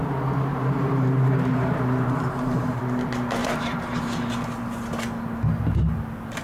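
Hands handling and opening a cardboard gift box: a sharp tap about halfway through, then a few low thumps of the box being knocked and slid near the end. Under it a steady low hum runs and stops about six seconds in.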